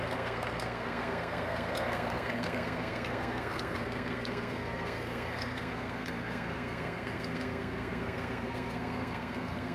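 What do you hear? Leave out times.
Lionel O-scale tank cars and a covered hopper rolling past on three-rail toy track: a steady rumble of the wheels with a stream of light clicks, under a faint steady hum.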